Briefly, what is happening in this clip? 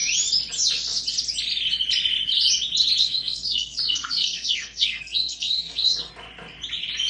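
Caged goldfinches and a Raza Española canary singing together.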